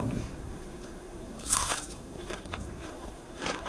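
A person biting into and chewing a piece of fried fish, with a few soft crunches. The clearest crunch comes about two seconds in.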